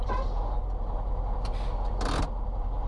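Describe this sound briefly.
Ural logging truck's YaMZ-238 V8 diesel running steadily under way.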